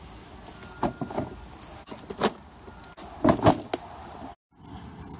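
A Kawasaki Concours 1000's hard plastic saddlebag being handled: a string of sharp clicks and hollow knocks. The loudest pair of knocks comes a little before three and a half seconds in, and the sound then cuts out for a moment.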